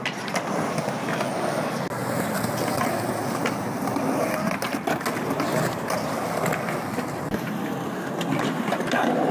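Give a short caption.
Skateboards rolling on concrete, with frequent sharp clacks of boards and wheels striking the ground.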